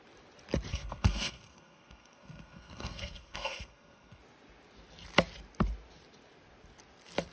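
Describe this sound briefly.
Cleaver chopping through a rack of smoked ribs onto a wooden cutting board.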